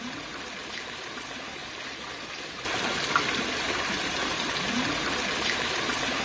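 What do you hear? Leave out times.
Steady trickling and running water in a garden pond, with occasional small gurgles.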